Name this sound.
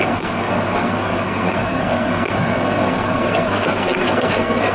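scraping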